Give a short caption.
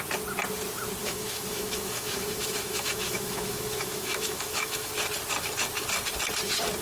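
A steady, even-pitched buzzing hum.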